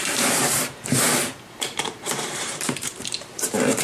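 Handling of a cardboard headphone box and a snap-off utility knife: rustling and scraping in the first second or so, then a run of small, light clicks.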